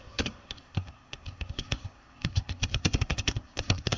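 Typing on a computer keyboard: a few scattered keystrokes, then a quick run of keystrokes in the second half.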